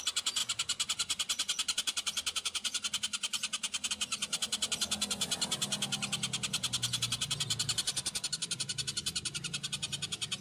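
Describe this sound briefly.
Oriental dollarbird giving a long, unbroken, harsh rattling chatter, very rapid and even.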